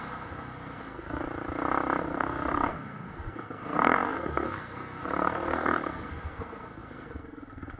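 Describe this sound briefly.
Onboard sound of a motocross bike's engine racing on a dirt track, revving hard and backing off again and again through the corners and straights. A few sharp knocks come from the bike over the rough ground.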